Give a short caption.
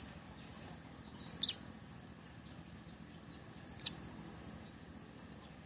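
Blood-breasted flowerpecker (cabai gunung) calling and twittering in a quick run of very high, thin, sharp notes.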